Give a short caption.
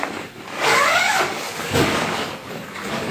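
Zipper of a padded ukulele gig bag being worked open, with rustling and handling of the bag's fabric.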